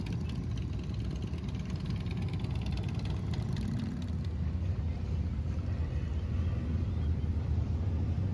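Many motorcycle engines idling and running close by. About four seconds in the sound changes abruptly to a steadier, deeper engine sound.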